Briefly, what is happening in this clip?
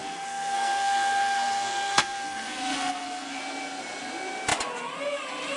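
Electric motor of a Crown order picker whining.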